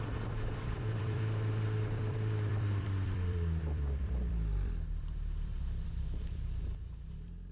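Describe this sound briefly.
Exhaust note of a Nissan Note Nismo S's 1.6-litre four-cylinder while driving. On the stock stainless muffler it holds a steady pitch.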